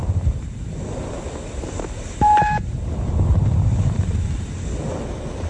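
Stethoscope recording of normal bronchial breath sounds: loud, harsh, low rushing breaths that swell and ease. A short high tone sounds once, about two and a half seconds in.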